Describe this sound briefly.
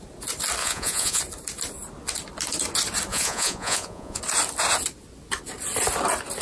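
Baking-paper liner crinkling and rustling in irregular bursts as madeleines are pushed into a lined takeaway box.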